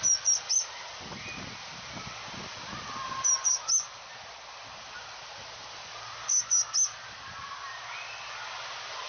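Blue tit giving thin, very high calls in quick sets of three, three times over, above a faint steady hiss.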